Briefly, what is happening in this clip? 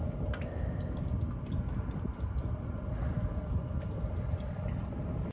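Drain water running and trickling inside a buried sheet-metal heating duct, a steady watery noise: sink and dishwasher waste water that has leaked into the ductwork.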